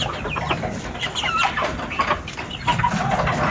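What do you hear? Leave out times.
Chickens clucking and peeping faintly: many short, quick calls overlapping one another.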